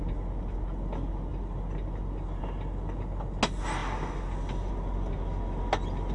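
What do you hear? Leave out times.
Semi-truck's diesel engine running steadily at low speed, heard from inside the cab while the truck is maneuvering.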